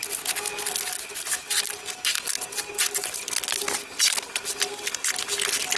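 Utility knife slicing through plastic stretch wrap and packing tape on a parcel, with irregular crackling and rustling of plastic film and cardboard as the wrapping is torn off and the box flaps are opened.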